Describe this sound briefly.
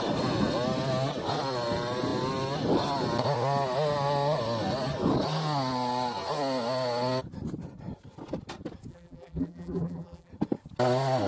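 Perla Barb 62cc V4 two-stroke chainsaw cutting through logs, its engine pitch rising and falling as the chain bites.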